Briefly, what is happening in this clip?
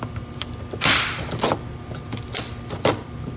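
Small screwdriver prying at the case of a Stinger SSLC remote bass-knob to pop its front cover off.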